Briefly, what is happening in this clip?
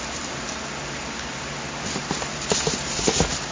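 Handling of a cardboard shoebox and the wrapped shoe inside it.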